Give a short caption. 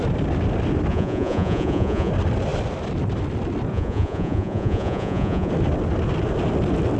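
Wind buffeting the microphone, a steady rumbling noise.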